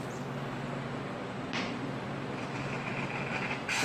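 A plastic cap being forced onto a plastic bottle by hand, with one sharp click a little under two seconds in, over low steady room noise.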